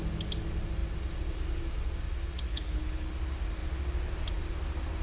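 Computer mouse clicking: a quick double click about half a second in, another double click around the middle and a single click near the end, over a steady low hum.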